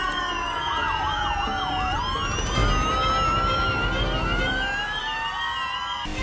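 Several police sirens sounding at once, overlapping: slow rising and falling wails, a fast high warble, and a quicker swooping yelp in the middle, over a low rumble. The sirens cut off suddenly near the end.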